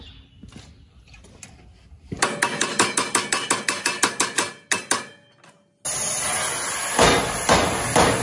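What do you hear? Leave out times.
Hammer striking steel on a planter closing-wheel arm.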